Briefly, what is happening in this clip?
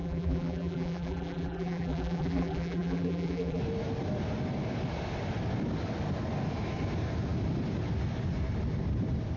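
Airbus A330 MRTT tanker's twin Rolls-Royce Trent 700 turbofans running at taxi power as the jet rolls past: a steady loud rumble with a faint whine.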